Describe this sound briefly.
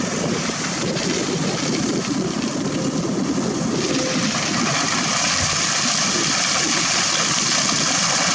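Excavator diesel engines running while digging and loading.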